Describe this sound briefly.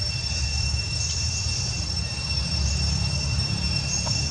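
Outdoor ambience: a steady high-pitched two-tone drone over a low rumble.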